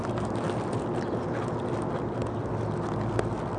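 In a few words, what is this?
rustling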